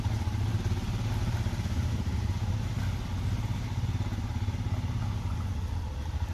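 Motorcycle engine running steadily while riding, a loud, even low drone.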